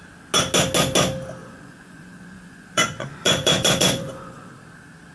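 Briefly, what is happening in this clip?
Small cross-pein hammer tapping a copper end plate into a copper boiler barrel to seat it square.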